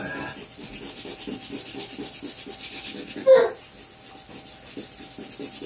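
Crayon rubbed back and forth on paper in quick, even strokes, a soft scratchy rhythm. About three and a half seconds in there is a brief pitched vocal sound that glides up and down.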